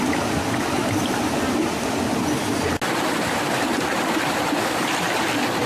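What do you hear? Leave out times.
Rocky stream running, with water pouring over boulders in a small cascade: a steady rush with no break.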